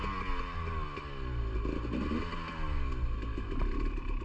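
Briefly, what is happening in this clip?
KTM 300 XC-W TPI fuel-injected two-stroke dirt bike engine being ridden on a trail.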